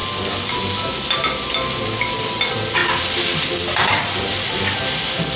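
Minced garlic and onion sizzling as they fry in hot olive oil in a frying pan. The spatula stirring them taps against the pan a few times.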